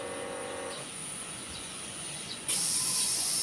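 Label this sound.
generator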